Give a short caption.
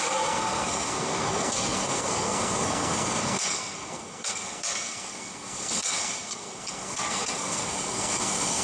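Handheld pneumatic grinder running against a metal workpiece: a steady grinding noise with a faint high whine.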